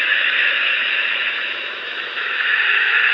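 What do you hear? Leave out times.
Scooter riding along a flooded, wet road: a steady hiss of tyres on water, over a faint low engine hum that fades out.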